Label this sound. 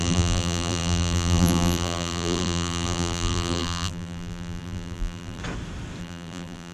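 cordless drill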